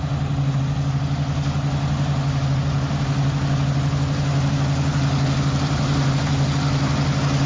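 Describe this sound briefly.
CLAAS combine harvester running steadily under load while cutting and threshing grain: a deep, even engine hum over the rushing noise of the header and threshing machinery.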